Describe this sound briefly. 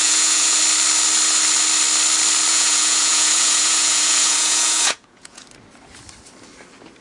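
Cordless drill spinning a small twist bit through a metal bottle cap.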